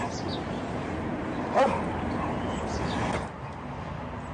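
A dog barking once, a short loud bark about one and a half seconds in, over low outdoor background noise.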